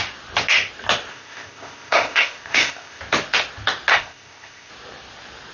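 Plastic bottom cover of an MSI Thin A15 laptop being pressed down onto the chassis, its clips snapping into place in a run of about a dozen sharp clicks over the first four seconds.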